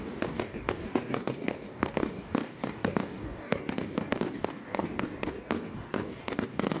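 Aerial fireworks display: a rapid volley of sharp bangs from bursting shells, about three or four a second, closing with a longer, denser burst near the end.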